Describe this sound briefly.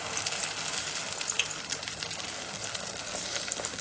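Food frying in a hot pan: a steady high-pitched sizzle with scattered crackles that slowly grows quieter.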